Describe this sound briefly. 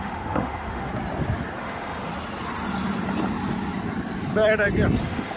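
Road traffic passing close by on a highway bridge, with a bus alongside.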